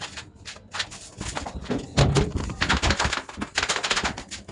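Footsteps and handheld phone handling: irregular knocks and thumps with rustling, growing louder about one and a half seconds in, as someone walks through the house past a short flight of stairs.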